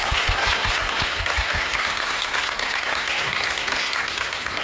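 A crowd of guests applauding, with low thumps in the first two seconds; the applause slowly eases off toward the end.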